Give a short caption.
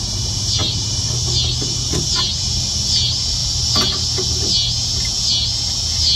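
Cicadas ("locusts") buzzing loudly.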